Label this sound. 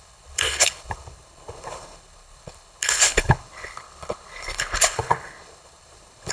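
blade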